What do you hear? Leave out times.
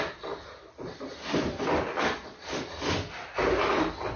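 A plastic home embroidery machine's embroidery unit being pushed and slid about on a wooden shelf: a string of short scrapes, rubs and light knocks.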